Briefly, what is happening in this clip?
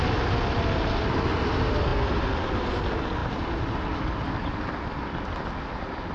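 Wolf King GT Pro dual-motor electric scooter riding along: a steady rush of wind and road noise, with a faint motor whine gliding slowly up and down in pitch.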